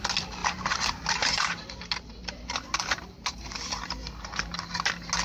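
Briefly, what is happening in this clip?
Small plastic toy vehicles being handled and pushed, giving a dense, irregular run of light plastic clicks and clatters as the toys knock together and their plastic wheels rattle.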